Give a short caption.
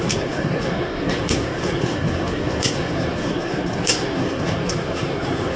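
Small green-handled grooming scissors snipping a rabbit's fur.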